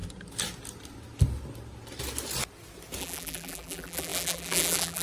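Plastic parts bags and packaging crinkling as they are handled, with one sharp knock about one and a half seconds in.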